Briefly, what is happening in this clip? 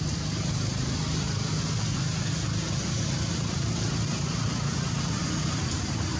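Steady low, engine-like rumble under a constant high hiss.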